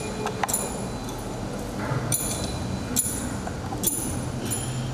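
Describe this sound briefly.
Brass thurible being swung on its chains during incensing.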